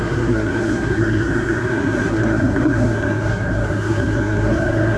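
Boat motor running steadily, a constant engine hum as the boat moves slowly over calm water, with a single short knock about three seconds in.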